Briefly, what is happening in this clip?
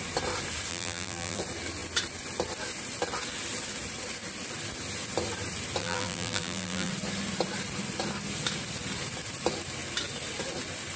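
Onions, capsicum, curry leaves and ginger-garlic paste sizzling in hot oil in a wok, stirred with a long metal ladle that scrapes and clicks against the wok again and again.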